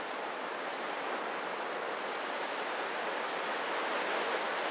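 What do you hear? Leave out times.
Ocean surf on a rocky coast: a steady, even wash of waves with only gentle swells in level and no distinct crashes.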